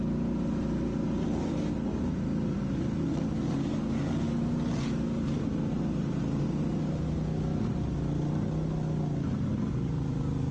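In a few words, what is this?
ATV engine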